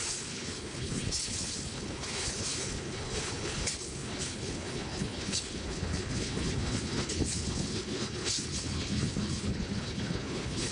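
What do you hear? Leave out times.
Coal train's freight cars rolling past: a continuous rumble of steel wheels on rail, with repeated clicking as wheels cross rail joints and a high wheel squeal that comes and goes.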